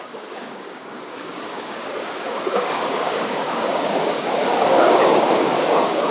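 Small waves breaking and washing up a sand beach: a soft rush of surf that swells to its loudest about two-thirds of the way through, then eases slightly.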